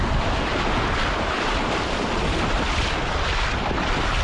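Wind buffeting the microphone with a steady low rumble, over shallow surf washing in and around wading boots.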